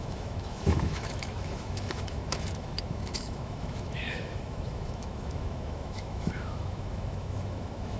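Hands handling a landing net and a lure in a kayak: a sharp knock just after the start and a duller thump about half a second in, then scattered small clicks and clinks, over a low steady rumble.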